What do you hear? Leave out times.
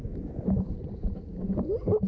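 Muffled underwater gurgling and sloshing of shallow sea water around a submerged camera, with an uneven low rumble and many sharp knocks and splashes as the camera is moved through the water and brought up to the surface.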